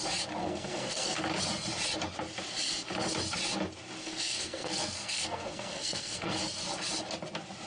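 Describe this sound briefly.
Sewer inspection camera being pushed along its push rod through a lined sewer pipe: irregular rubbing and scraping.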